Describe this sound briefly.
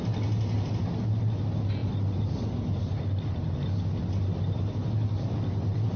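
Steady low rumble of a bulk carrier under way at sea: a constant engine hum under a wash of wind and rushing water.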